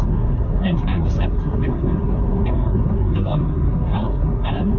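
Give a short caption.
Steady in-cabin drive noise of a McLaren 570S Spider cruising with the roof up: its twin-turbo 3.8-litre V8 and road noise as an even low rumble, with two people talking over it.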